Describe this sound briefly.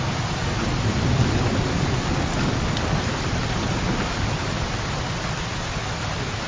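Thunderstorm with steady rain.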